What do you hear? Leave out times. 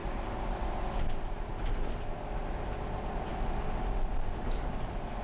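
Irisbus Citelis city bus heard from inside the passenger cabin while under way: steady engine and road rumble with a running hum, and a few short rattles and knocks from the body.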